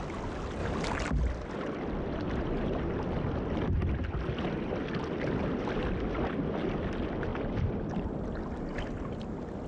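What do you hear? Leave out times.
Choppy river water rushing and splashing steadily around a kayak moving through a riffle.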